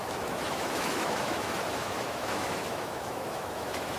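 Ocean waves washing in: a steady rush of surf that swells about a second in.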